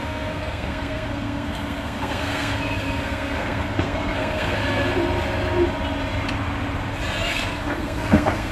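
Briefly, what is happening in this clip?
Excavator at work: its diesel engine runs steadily under drawn-out metallic whines and squeals that come and go, with a few sharp knocks scattered through.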